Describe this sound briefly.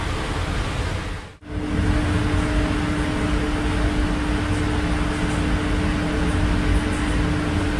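Paint spray booth's ventilation fans running, a steady rush of air with a low hum.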